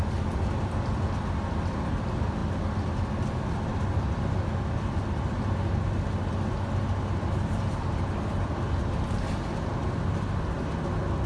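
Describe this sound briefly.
Scania N230UD OmniCity bus's five-cylinder diesel engine running steadily as the bus drives along at speed, heard from inside the passenger saloon with road noise.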